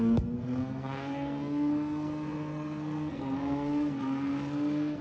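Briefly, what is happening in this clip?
A car engine held at high revs through a burnout, its rear tyres spinning, the pitch dipping and climbing back several times as the throttle is worked.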